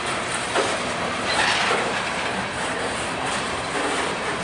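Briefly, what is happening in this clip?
Covered hopper cars of a freight train rolling past, a steady rumble of wheels on rail with a few sharp clacks as wheels hit rail joints.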